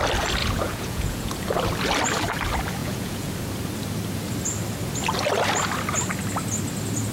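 Kayak paddle strokes splashing in calm pond water beside a Pelican Catch 120 fishing kayak: three splashy strokes a couple of seconds apart.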